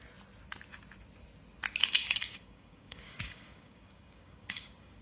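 Small plastic cosmetic jar of Neemli Naturals lip scrub being opened by hand: scattered light clicks, then a quick run of sharper clicks about one and a half seconds in as the lid twists off, followed by a few single clicks and a soft rustle near the end.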